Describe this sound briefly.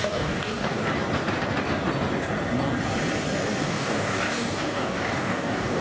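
Victorian steam beam engine built by James Watt & Co., running: a steady mechanical noise from its valve gear and pipework, with a couple of sharp clicks.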